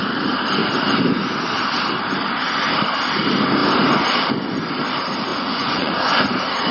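A 300 hp Fendt 930 tractor's diesel engine running steadily under load as it pulls a plough through heavy clay, heard from close by.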